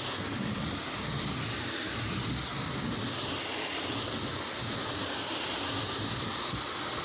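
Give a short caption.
Shark Navigator Lift-Away Professional upright vacuum cleaner running as it is pushed back and forth over a hardwood floor.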